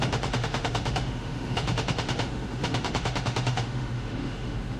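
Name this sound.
machine gun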